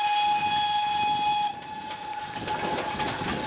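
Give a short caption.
GWR 0-6-0 pannier tank steam locomotive running past with its autocoaches, a steady rumble of the train on the rails.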